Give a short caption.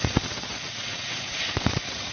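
Gas welding torch flame hissing steadily while filler rod is melted into a weld on a steel pipe.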